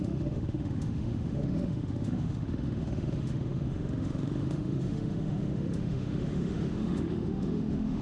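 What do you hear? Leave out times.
Dirt bike engine running steadily at trail speed on the rider's own bike.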